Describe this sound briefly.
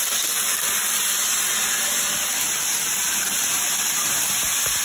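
N-gauge model train running on its track.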